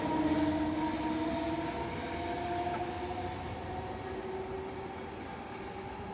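Electric passenger train, pushed by a Trenord E.464 locomotive, pulling away. The locomotive's electric drive gives a whine of a few steady tones over the rolling rumble, which fades steadily as the train draws off.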